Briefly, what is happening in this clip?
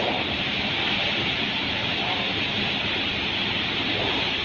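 Multi-station web printing press running at speed: a steady hiss of rollers and drives with a thin, steady high whine, and faint voices in the hall behind it.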